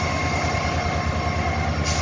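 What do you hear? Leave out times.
WDP-4D diesel-electric locomotive's two-stroke V16 engine working hard as it pulls a passenger train away.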